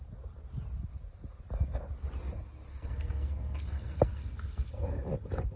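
Low rumble of wind and handling on a phone microphone, with scattered clicks and light footsteps on pavement as the person filming walks.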